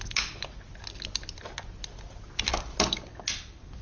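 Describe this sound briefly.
Irregular small clicks, taps and light rattles of hands handling electrical wires, connectors and plastic turn-signal lamp parts.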